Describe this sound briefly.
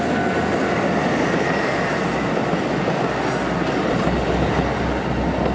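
Three-car set of KiHa 11 diesel railcars passing over a level crossing, engines running and wheels on the rails, while the crossing's warning bell rings steadily.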